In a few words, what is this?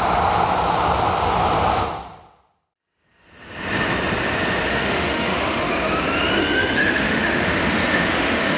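airliner engine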